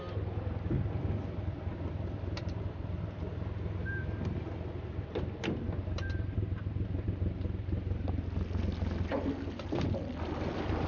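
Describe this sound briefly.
Honda four-stroke outboard running slowly, a steady low hum, with a few sharp knocks on the aluminium hull.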